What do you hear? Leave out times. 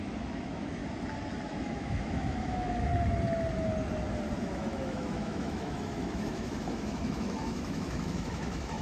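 A modern tram passes close by on street rails.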